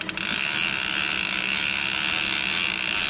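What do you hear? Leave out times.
Fishing reel being cranked steadily to bring in a hooked fish, a continuous mechanical whir with a high whine.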